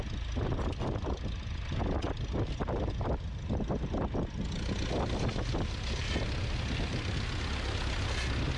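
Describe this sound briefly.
1961 Massey Ferguson 35's 2.3-litre four-cylinder diesel engine running steadily under load, pulling a two-furrow mounted plough through the ground.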